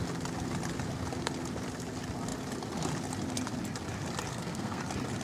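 Light rain dripping and ticking irregularly on the cart's roof and windshield, over a steady low hum.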